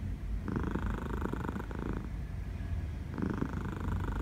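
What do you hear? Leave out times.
Domestic cat purring softly.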